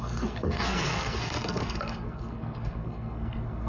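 Wet, squishy eating and food-handling sounds close to the microphone: buffalo chicken wings being handled, dipped in white dip and chewed, with a couple of sharp clicks a little after half a second and about one and a half seconds in.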